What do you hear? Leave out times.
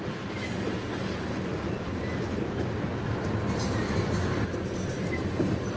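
Tank cars of a slow-moving freight train rolling past, steel wheels on the rails, with short high squeals here and there.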